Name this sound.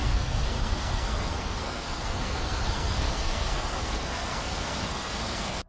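noise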